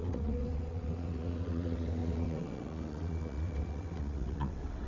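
Excavator's diesel engine running with a steady low drone. A hum over it drops out about halfway through, and a faint high whine follows briefly.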